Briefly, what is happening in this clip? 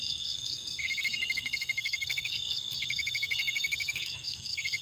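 Insect chorus of crickets: a steady, high, fast-ticking trill.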